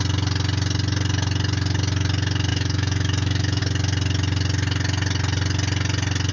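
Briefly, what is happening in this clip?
Motorized outrigger boat's engine running steadily under way.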